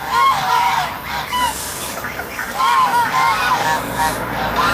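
Domestic geese honking in an agitated squabble, with short calls in bouts: one about half a second in, another around three seconds in, and a few more near the end.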